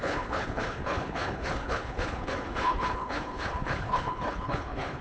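Narrow-gauge steam locomotive working along, its exhaust chuffing about four times a second over the rumble and clatter of the wheels on the rails. A thin squeal comes and goes.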